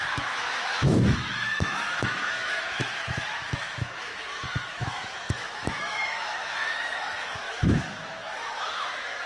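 Audience laughing and murmuring through a pause in a stand-up bit, with scattered sharp claps or clicks. Two heavy thumps stand out, one about a second in and one near the end.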